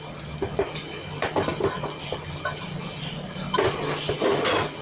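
Scattered light metallic clinks and knocks of tools and wheel parts being handled and set down, irregular, with two louder clacks near the end.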